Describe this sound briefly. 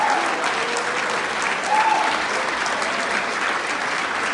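Large audience applauding steadily.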